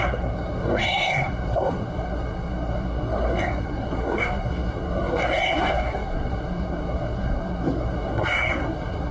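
A cat meowing about six times, each call rising then falling in pitch, with a couple of short sharp clicks, the loudest about two seconds in, over a steady low hum.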